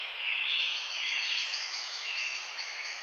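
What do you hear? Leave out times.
A faint, dense chorus of many small birds chirping and trilling over one another without pause.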